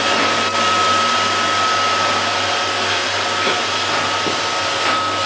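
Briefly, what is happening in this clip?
iRobot Roomba robot vacuum running as it drives over a tiled floor: a steady whir of its fan and brushes with a thin high whine.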